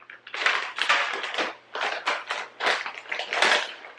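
Plastic snack bag crinkling and rustling in quick irregular bursts as it is handled and opened.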